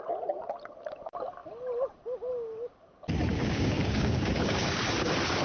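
Mountain bike riding fast through a shallow stream, the front tyre throwing up spray: a loud, steady rush of splashing water that starts abruptly a little over halfway through. Before it, quieter gurgling water and a few short vocal sounds.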